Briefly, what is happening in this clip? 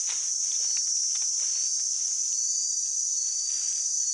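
Steady, high-pitched chorus of forest insects filling the air.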